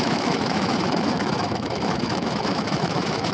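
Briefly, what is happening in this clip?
Benelli TRK 702 X adventure motorcycle's parallel-twin engine running at road speed, mixed with a steady rush of wind noise over the microphone.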